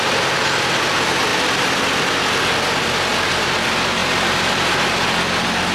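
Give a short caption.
Strong storm wind hitting the microphone.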